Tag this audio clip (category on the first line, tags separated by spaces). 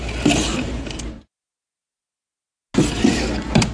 Sound effects > Objects / House appliances
cellular-shade close foley open shade slide